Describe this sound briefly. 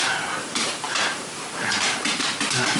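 A Lagotto Romagnolo's claws clicking and scrabbling on a wooden floor during rough play, mixed with hands patting and rubbing its coat.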